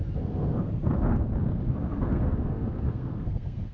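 Wind buffeting the microphone, an uneven low rumble that swells in gusts, strongest from about a second in.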